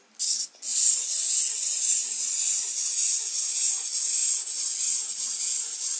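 A few quick clicks as the clockwork toy is wound, then about half a second in its clockwork motor starts: a steady, high-pitched whirring rasp as the plastic kit Diplodocus walks on a wooden table.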